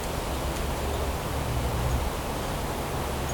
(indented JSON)
{
  "title": "Suffex Green Lane, GA - Windy Fall Day",
  "date": "2019-11-27 16:11:00",
  "description": "A recording of a beautiful fall day. This was taken from a porch with a Tascam DR-22WL and a windmuff. You can hear leaves, vehicles, people talking by the side of the road, wind chimes, and a few other sounds as well.",
  "latitude": "33.85",
  "longitude": "-84.48",
  "altitude": "296",
  "timezone": "America/New_York"
}